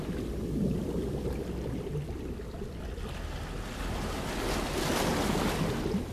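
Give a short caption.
Ocean surf washing steadily.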